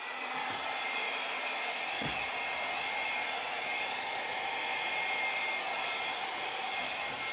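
Hand-held hair dryer running steadily with a thin high whine, blowing wet acrylic paint across a canvas in a Dutch pour. It comes up to speed in the first moment and cuts off at the end.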